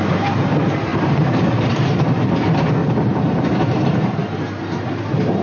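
Amusement-ride car rolling along its rail on the Alice in Wonderland ride: a steady rumble with light rattling knocks.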